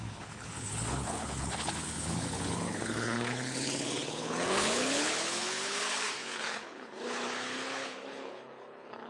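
Cadillac CTS-V coupe's V8 pulling away under hard acceleration. A deep rumble rises steadily in pitch, drops at a gear change about six and a half seconds in, climbs again and then fades as the car drives off.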